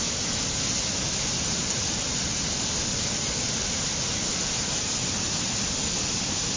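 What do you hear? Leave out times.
Rushing water of a mountain stream cascading over rocks.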